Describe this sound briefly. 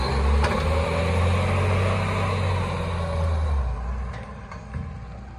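Automated side-loader garbage truck's diesel engine running and revving as its hydraulic arm lifts a wheelie bin and tips it into the hopper.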